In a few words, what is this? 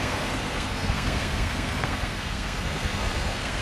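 sea surf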